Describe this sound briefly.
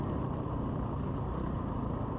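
Dirt bike engine running hard under way on a dirt trail, close up from the bike, its revs rising and falling with the throttle and gear changes.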